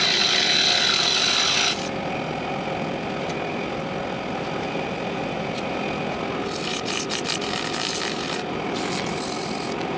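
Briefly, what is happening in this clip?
Wood lathe running steadily while a thin parting tool cuts into the spinning wooden blank, giving several spells of loud, hissing scraping.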